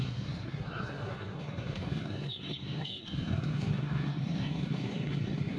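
Motorcycle engine running steadily while riding along a town road, with wind noise on the microphone and street traffic around. Two short high-pitched beeps sound about two seconds in.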